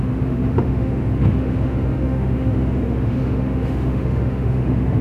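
Fiat Linea sedan driving at steady highway speed on a wet road, heard from inside the cabin: a steady engine hum with road and tyre noise.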